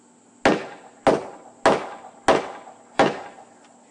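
Framing hammer striking a 2x8 wooden floor joist five times, sharp evenly spaced blows a little under two a second, knocking the joist tight to close a gap at its joint.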